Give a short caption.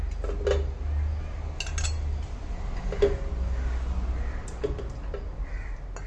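Metal tongs clinking and scraping against a stainless-steel mesh strainer and a ceramic plate as boiled mutton trotters are lifted out and set down: a few sharp clinks at irregular intervals.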